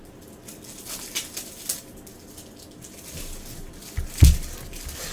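Gloved hands handling a trading card and packaging on a table: faint rustles and small ticks, then one heavy thump about four seconds in.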